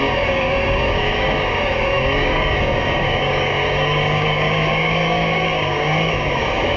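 Yamaha YXZ1000R side-by-side's three-cylinder engine running under load while driving over dirt. The revs rise over a few seconds and drop again near the end.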